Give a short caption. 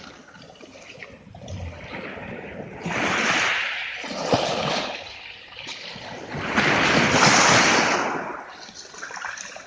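Small sea waves breaking on a pebble beach and washing up over the shingle.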